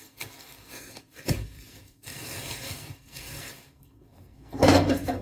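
Large plastic bag rustling and crinkling as the freshly cooked, still-hot cold porcelain paste is handled into it, with a sharp click a little over half a second in and a louder burst of handling noise near the end.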